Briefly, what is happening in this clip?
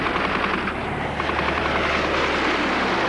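Propeller aircraft engine running steadily, a dense unbroken drone.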